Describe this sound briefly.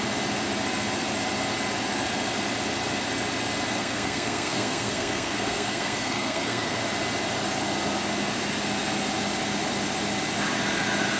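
Powered-up Kitamura Mycenter 1 vertical machining center running with a steady mechanical hum and a constant low tone.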